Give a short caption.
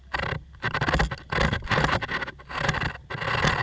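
Irregular bursts of scraping and rustling as people shift about in the seats of a parked microlight trike, with no engine running.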